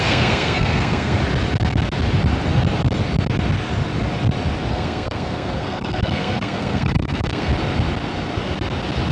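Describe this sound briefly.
Boeing 777-300 airliner's jet engines, a steady roar over a deep rumble as the plane slows along the runway after landing.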